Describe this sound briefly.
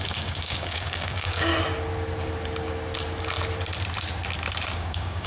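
Crinkly plastic wrapper of an LOL Surprise blind-bag packet being torn open and crumpled in the hands, in several separate bursts of crinkling with short pauses between.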